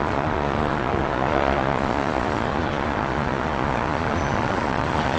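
Steady outdoor background rumble, like distant traffic, with a couple of faint high chirps about one and a half and five seconds in.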